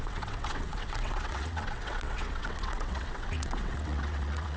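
Steady rain falling, an even hiss with scattered sharp drips and ticks, over a low rumble of wind or handling on the microphone.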